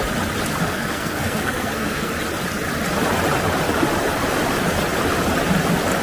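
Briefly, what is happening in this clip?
Shallow mountain stream flowing and trickling between icy, snow-covered rocks, a steady rush of water.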